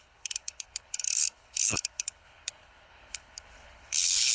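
Madfish centre-pin reel's ratchet clicker rattling as the spool turns while a carp is played: short bursts and scattered single clicks, then a longer run near the end. The ratchet is raucous and very, very loud on an otherwise smooth reel.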